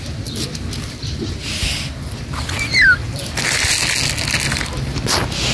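Dry fallen leaves crackling and rustling underfoot, loudest in a burst about four seconds in and again near the end.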